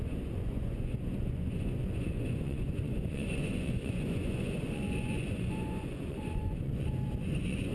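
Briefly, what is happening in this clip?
Steady rush of flight wind on the microphone of a paraglider in flight.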